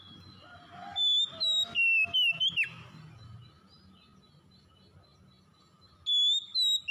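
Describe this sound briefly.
Oriental magpie-robin singing.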